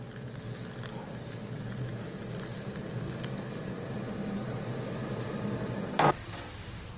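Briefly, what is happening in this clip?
Water pouring in a steady stream into a pot on a stove, a low steady filling sound.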